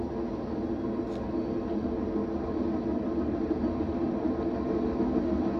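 A train passing on the tracks with a steady, even rumble.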